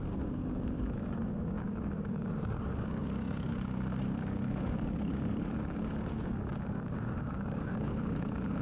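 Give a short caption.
Briggs & Stratton LO206 single-cylinder four-stroke kart engine running at racing speed, heard from on board, its note dropping and rising again as the kart brakes and accelerates through the corners. Other karts' engines run close by in the pack.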